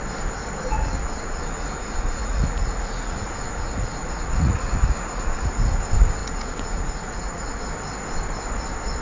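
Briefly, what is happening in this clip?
Steady high-pitched insect chirring with a fast even pulse, with a few soft low thumps now and then.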